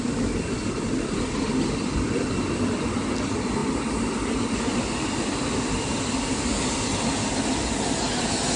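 Steady low rumble of vehicle traffic on a city street, with a hiss building near the end.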